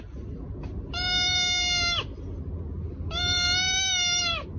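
Kitten crying as a finger presses on its head: the end of one call, then two more calls about a second long, each held at one high, even pitch before dropping off.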